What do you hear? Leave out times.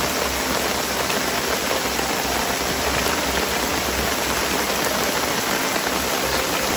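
Heavy downpour: rain pouring steadily as an even hiss.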